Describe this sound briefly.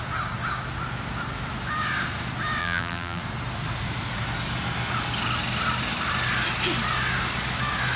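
Birds calling over and over in short calls, over a steady low hum.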